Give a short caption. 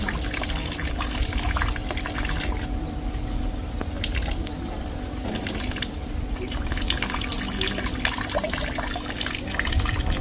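Rain dripping and pattering, with rainwater trickling, as a steady spatter of irregular drops.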